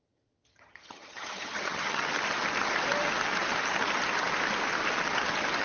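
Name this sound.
applause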